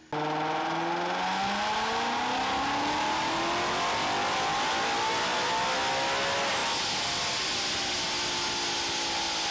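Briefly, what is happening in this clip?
Supercharged Ford Mustang GT 5.0 V8 pulled at full throttle on a chassis dyno, its revs climbing steadily.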